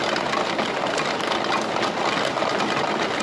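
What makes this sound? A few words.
rain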